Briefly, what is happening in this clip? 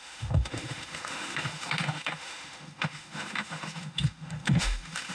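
Hollow plastic knocks and clunks, with some rustling, as a motorcycle top box is handled and turned over on a wooden workbench and its base plate is worked loose. The sharp knocks come irregularly.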